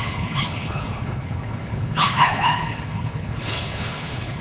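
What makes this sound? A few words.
dog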